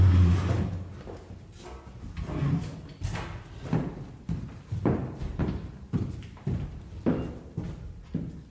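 A piano bench thuds as it is moved and set in place, followed by a series of footsteps, about one a second.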